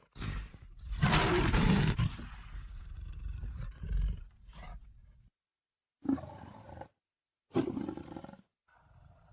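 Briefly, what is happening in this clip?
Leopard calling.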